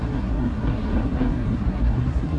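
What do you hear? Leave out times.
Street traffic noise heard from a moving bicycle: a steady low rumble of vehicles.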